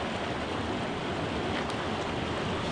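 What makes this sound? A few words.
stream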